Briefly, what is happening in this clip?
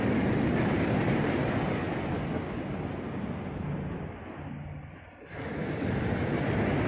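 Sea surf breaking and washing in among the boulders of a rocky breakwater. It comes in two long swells of rushing water.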